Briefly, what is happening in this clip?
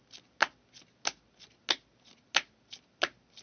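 Steady, evenly spaced clicking.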